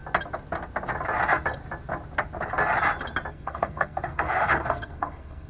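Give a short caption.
Threaded steel drill-pipe sections, freshly oiled, being screwed together by hand.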